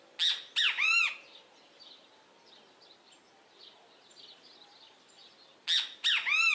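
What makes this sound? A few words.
great kiskadee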